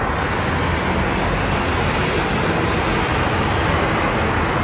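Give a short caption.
City street traffic.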